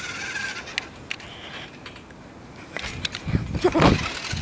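Low thuds and one sharp, loud thump about four seconds in from a toy RC truck bouncing on a trampoline mat.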